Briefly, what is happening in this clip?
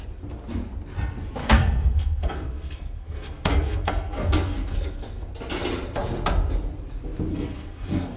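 Irregular knocks and clanks of heavy steel hatch and door fittings and ladder rungs being handled, some sharp and loud, over a low rumble.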